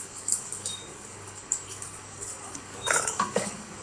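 Wooden spatula knocking and scraping in a metal pressure cooker as sardines in tomato sauce are stirred: a few faint clicks, then a short run of knocks about three seconds in and a louder knock at the very end.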